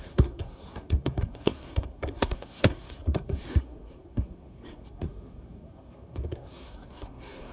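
Soft keystrokes on a computer keyboard typing a line of code: quick, irregular clicks, thick in the first half and sparser later.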